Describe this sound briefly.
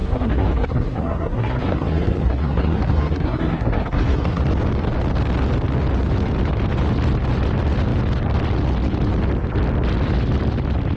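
Wind buffeting the microphone of a small boat under way, a steady heavy rush, with the sound of the moving boat and the water beneath it.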